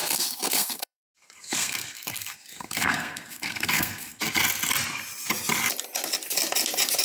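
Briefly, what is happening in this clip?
Hand gouge and hook knife carving olive wood: a rapid series of short scraping, tearing cuts as chips shave off.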